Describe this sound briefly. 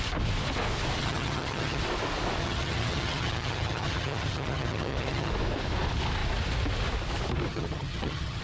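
Wind buffeting an action camera's microphone over the rushing spray of a cable-towed wakeboard on the water, with a few sharp knocks as the board hits the box and rail features.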